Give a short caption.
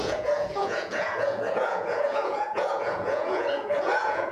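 Dogs in a shelter kennel barking and yelping over one another, a loud, continuous din with no pauses.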